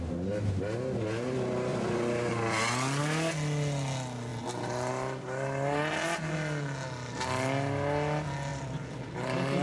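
Race car engine revving hard and lifting off over and over as the car accelerates and brakes through a cone slalom, its pitch climbing and dropping every second or so.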